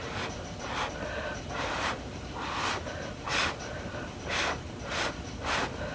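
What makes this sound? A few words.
breath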